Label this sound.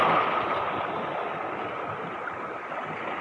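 waves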